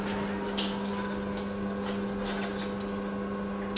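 Industrial sewing machines running in a workroom: a steady motor hum with a few faint light clicks.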